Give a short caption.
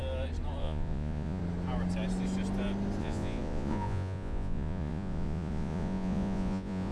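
Ford Fiesta ST's turbocharged four-cylinder engine heard from inside the cabin, pulling hard through the gears: its pitch climbs, drops back at each shift and climbs again, several times.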